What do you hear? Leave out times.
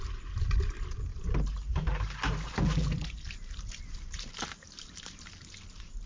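Water pouring and sloshing in a sheepskin waterskin, with irregular knocks and handling thumps.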